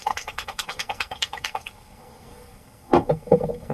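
Paintbrush scrubbing quickly back and forth on the canvas, a fast run of short scratchy ticks, then after a pause a sudden loud knock and clatter of plastic acrylic paint bottles as one is taken from the rack.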